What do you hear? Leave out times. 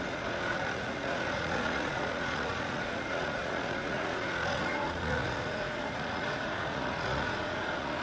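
Hypervolt percussive massage gun running steadily while pressed into the muscles of a person's back: a motor buzz with a steady whine over a low throb that comes and goes.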